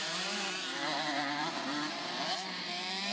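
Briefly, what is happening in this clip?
Several motocross bikes revving at once, their overlapping engine notes rising and falling as the riders open and close the throttle.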